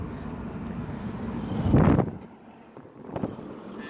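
Road and engine rumble inside a moving truck's cab, with a brief louder rush of noise about halfway through. After it the low rumble falls away and the cab goes quieter, with a faint click near the end.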